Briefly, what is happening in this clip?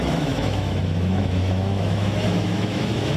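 Several compact demolition derby cars' engines revving at once, loud and continuous, with their overlapping pitches climbing and dropping again and again as the cars accelerate and back off in the mud.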